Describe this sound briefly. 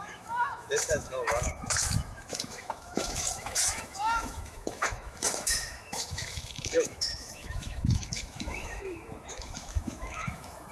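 Cricket practice in outdoor nets.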